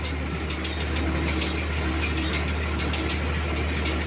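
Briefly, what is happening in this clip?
New Holland tractor engine running with a Tümosan S690 square baler working behind it, heard from inside the cab.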